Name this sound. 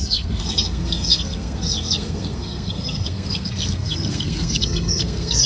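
chick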